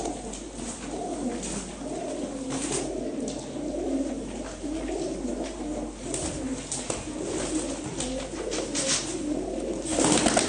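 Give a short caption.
A flock of domestic pigeons cooing continuously, many overlapping low warbling coos. Brief rustling flurries break in several times.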